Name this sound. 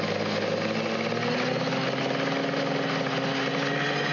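cut-off saw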